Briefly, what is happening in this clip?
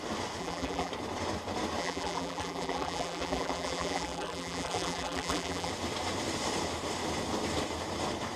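A firework fountain spraying sparks inside a concrete bunker.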